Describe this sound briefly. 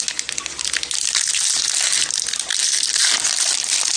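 Foil trading-card booster pack wrapper crinkling and tearing as it is pulled open by hand, a dense run of crackles and sharp clicks.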